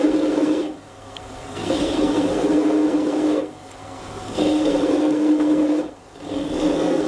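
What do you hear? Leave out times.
Sieg C3 mini lathe running and taking a 0.5 mm deep cut in mild steel with a high-speed-steel tool ground for brass.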